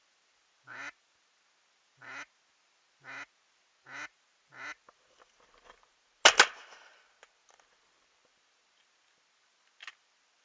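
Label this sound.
duck call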